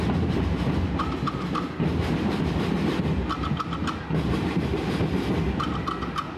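Marching band drums playing a steady, dense marching beat. A short high-pitched figure repeats about every two seconds over the drumming.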